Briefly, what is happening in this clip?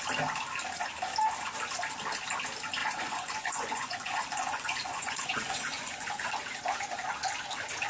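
Dry straw nesting material rustling and crackling as a hen shifts, rises and lays an egg in her nest box.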